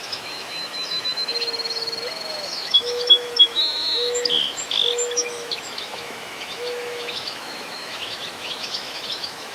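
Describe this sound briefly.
Wild birds singing and chirping over a faint outdoor background, with repeated high trills and short chirps throughout.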